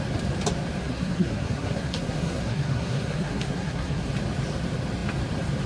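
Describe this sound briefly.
Steady low cabin rumble inside an Airbus A380 taxiing with its engines at idle, with a faint steady high tone and a few small clicks.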